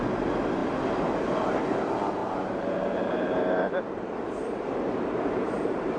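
New York City subway train pulling into the station: a loud, steady rumble of steel wheels on the rails, with a whine held from about one and a half to three and a half seconds in.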